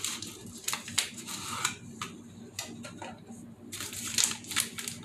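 Hands opening a box of strawberry Jell-O gelatin mix: the cardboard and the powder packet inside rustle and crinkle in quick bursts, with a quieter stretch in the middle.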